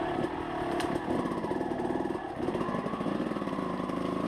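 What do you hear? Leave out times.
Enduro dirt bike engine heard close up from the bike itself.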